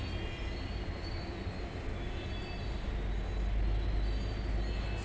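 Onions and tomatoes frying in oil in an iron kadhai, stirred with a steel ladle, over a steady low rumble.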